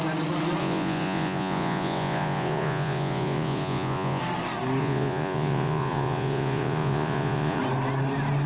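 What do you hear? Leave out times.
A pack of small four-cylinder Hornet-class compact cars racing on a dirt oval, several engines running hard at once in a steady, layered drone whose pitches rise and fall as the cars lift and accelerate through the turns.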